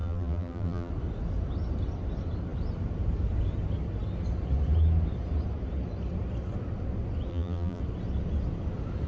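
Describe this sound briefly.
Outdoor ambience.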